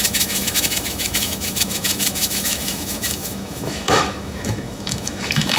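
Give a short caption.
Spice shaker shaken over a bowl of salad.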